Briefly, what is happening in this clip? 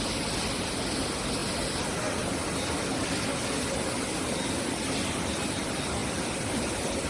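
Steady machinery noise of a tomato paste canning line, with conveyors and processing machines running continuously, an even rushing hum without distinct strokes.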